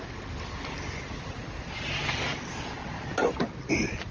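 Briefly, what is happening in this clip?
Car hood being opened.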